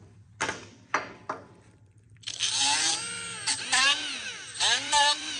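A hand deburring tool scrapes a few strokes around the cut edge of a metal tube. About two and a half seconds in, a Milwaukee cordless right-angle die grinder with a small sanding disc starts. Its pitch dips and recovers over and over as it is pressed against the notched tube edge to smooth the burrs.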